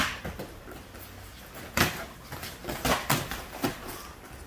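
Padded smacks of boxing gloves landing during sparring: one sharp smack just after the start, then a quick run of about five smacks between two and four seconds in.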